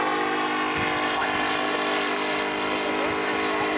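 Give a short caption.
Saito FG-60R3 three-cylinder 60cc petrol radial engine of a large radio-controlled model plane running steadily in flight.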